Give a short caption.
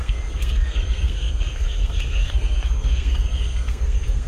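Outdoor parkland ambience: a steady high-pitched drone with runs of rapid chirping, over a constant low rumble.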